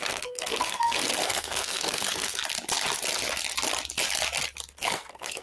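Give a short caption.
Plastic mailer bag crinkling and rustling as it is handled and opened close to the microphone.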